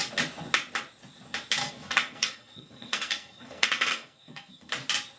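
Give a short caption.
Dry, unglued wooden chair spindles being twisted by hand in tight holes in the wooden seat.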